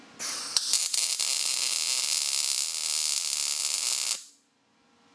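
MIG welder arc sizzling steadily for about four seconds, with a few sharp crackles as the arc strikes, then cutting off abruptly: tack-welding the sway bar mounts in place.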